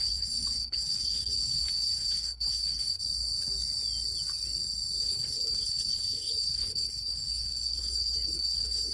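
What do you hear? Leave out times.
A steady, high-pitched chorus of insects trilling without a break, over a low rumble.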